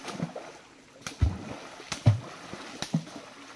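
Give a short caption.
Water splashing and sloshing in a shallow stream as people wade through it chasing fish, with irregular sharp slaps on the water surface.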